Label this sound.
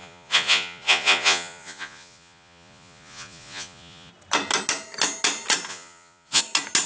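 hammer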